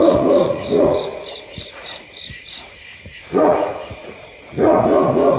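Great Pyrenees barking at night in quick runs of barks, three bouts with pauses between them. Night insects chirp steadily behind, about three pulses a second.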